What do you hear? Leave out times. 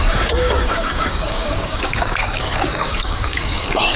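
Water pouring and splashing from a bucket bush shower onto a person.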